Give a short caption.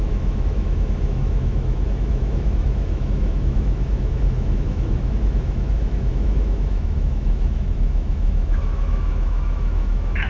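Tecnam P92 light aircraft's engine and propeller running at low power during the landing roll, a steady low drone heard from under a pilot's headset earcup.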